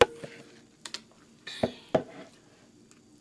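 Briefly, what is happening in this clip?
Close-miked eating sounds from a seafood boil: scattered sharp clicks and crackles of food and crab shell being handled, with some chewing.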